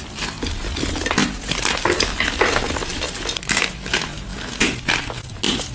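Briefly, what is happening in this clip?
Blocks of gym chalk (magnesium carbonate) being crushed and crumbled in bare hands: a steady crunching broken by irregular sharp cracks as pieces snap apart.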